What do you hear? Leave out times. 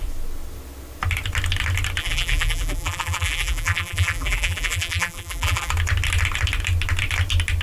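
Continuous typing on a WKL Hex3C mechanical keyboard with lubed Tealios linear switches in a POM plate, a foam-filled case and ePBT Dolch keycaps.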